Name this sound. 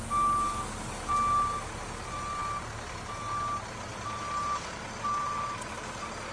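backup alarm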